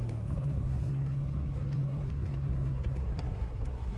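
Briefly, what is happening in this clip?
Pickup truck driving slowly on a rough dirt road, heard from inside the cab: a steady engine and tyre rumble with light rattles.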